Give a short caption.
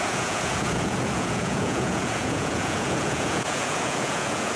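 Rough surf breaking steadily on the shore, with wind rushing across the microphone.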